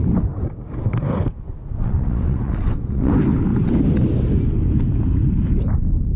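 Rushing airflow buffeting an action camera's microphone during a paraglider flight, a loud low rumble. It dips briefly with a few clicks and rustles about a half to one and a half seconds in.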